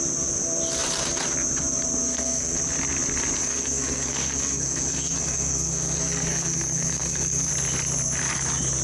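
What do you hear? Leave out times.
A steady insect chorus: a continuous high-pitched buzz held at one pitch throughout, over a low steady hum.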